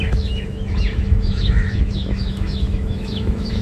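Small birds chirping, a quick run of short falling notes several times a second, over low wind rumble and a steady hum.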